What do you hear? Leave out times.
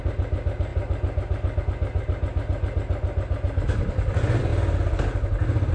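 Royal Enfield 500's single-cylinder engine running with an even, rapid beat of exhaust thumps.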